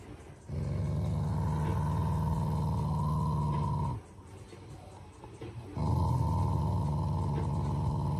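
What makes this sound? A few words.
dog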